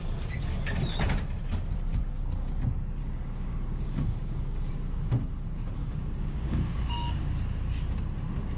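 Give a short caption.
Inside a city bus pulling into a stop.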